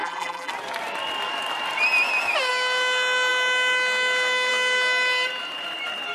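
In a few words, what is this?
horn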